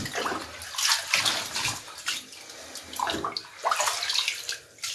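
Bath water splashing and sloshing in a series of short splashes as a cat is washed in it.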